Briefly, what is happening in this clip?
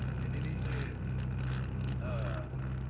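Steady road and engine noise inside a moving car's cabin, with a voice over it.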